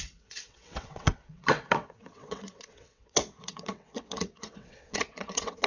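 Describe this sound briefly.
Wooden toy train engine, wagons and track pieces handled on a tabletop: irregular clicks and clacks of wood knocking on wood.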